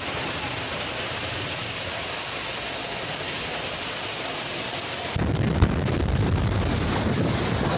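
Fire at a gas filling station burning with a loud, steady rushing hiss. A bit over halfway through, the sound abruptly turns deeper and rougher, with a low rumble and frequent crackling pops.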